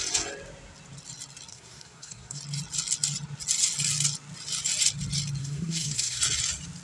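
Plastic packaging rustling and crinkling in bursts as a swimsuit is unwrapped and pulled from its pouch, loudest past the middle, over a low hum.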